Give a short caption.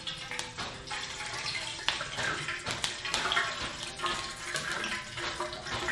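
Chopped dried radish sizzling in a large iron wok, with a steady hiss and the metal spatula scraping and tapping against the pan as it is stirred.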